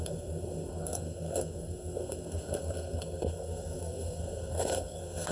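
A small wood-and-charcoal fire in a folding brazier crackling, with scattered light pops and one sharp snap near the end, over a steady low hum.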